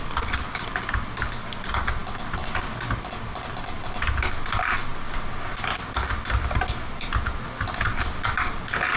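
Computer keyboard keys clicking in irregular runs, as in typing or pressing shortcuts.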